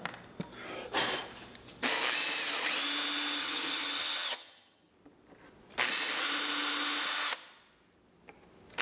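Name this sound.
cordless drill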